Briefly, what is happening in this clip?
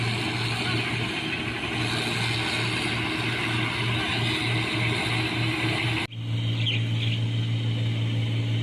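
Diesel engines of New Holland rice combine harvesters running steadily under load while harvesting, with a strong low hum.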